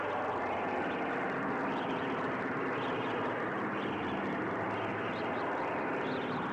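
Experimental film score: a dense, steady drone of many layered tones, with a high edge that swells about once a second.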